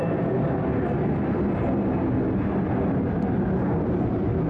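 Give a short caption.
Airbus A300-600F freighter's jet engines during the landing rollout.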